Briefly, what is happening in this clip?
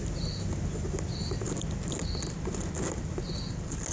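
Light rustling and crackling of dry nest grass and leaves as the phone is handled close to the nest.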